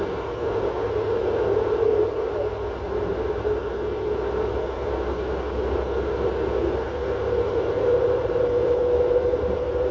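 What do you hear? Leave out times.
Regional diesel multiple unit running at speed, heard from its unoccupied rear driver's cab.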